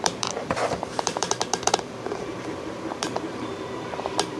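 Handling noise from the camera being adjusted: a series of sharp, typing-like clicks and taps, with a quick run of them about a second in and a few single clicks after.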